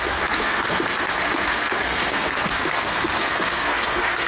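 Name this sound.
applause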